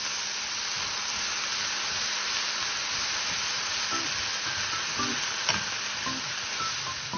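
Shimeji mushrooms, bacon and napa cabbage sizzling steadily as they are stir-fried in a frying pan and tossed with chopsticks, with one sharp click about three-quarters through.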